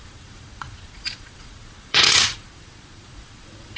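Small plastic Lego pieces clattering as a hand moves through them: a few faint light clicks and one short rattle about two seconds in.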